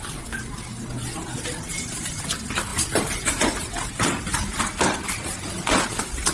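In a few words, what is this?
footsteps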